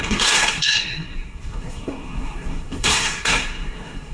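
Metal clanking from an old floor jack being handled and moved: one clank about half a second in that rings on briefly, then two quick knocks about half a second apart a little past the middle.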